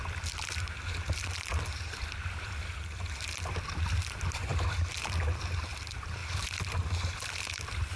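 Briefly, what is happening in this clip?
Wind buffeting the microphone on a sea kayak's deck, with repeated sharp splashes of choppy water slapping the hull.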